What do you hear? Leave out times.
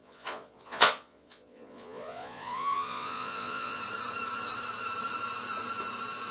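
Electric stand mixer kneading bread dough: its motor whine rises in pitch as it starts.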